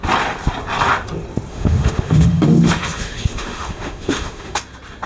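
Scattered clicks and knocks of handling and movement, with breathy noise early on and a short low voiced sound about halfway through.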